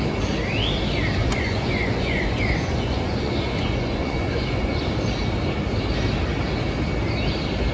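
Steady outdoor urban background noise with a songbird singing: a rising note followed by a quick run of short falling chirps, about a second in and again near the end, over a thin steady high tone.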